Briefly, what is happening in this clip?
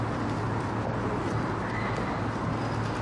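Outdoor city-street ambience: a steady low hum under an even wash of distant traffic noise, with a few faint taps.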